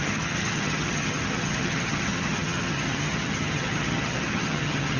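Chicken frying in a large aluminium pot: a steady sizzle.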